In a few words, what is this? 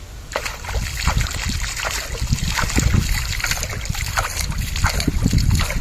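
water splashing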